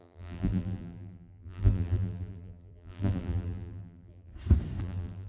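Gymnast bouncing on a large trampoline: four heavy thuds about a second and a half apart, each followed by a fading rush.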